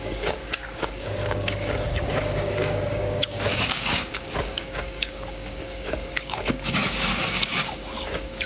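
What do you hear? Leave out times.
Thick, soft frost being scraped and pulled off the walls of a chest freezer by hand, its ice crystals crunching and crackling in a dense run of small clicks.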